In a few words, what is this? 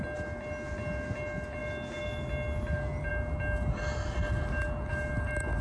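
train horn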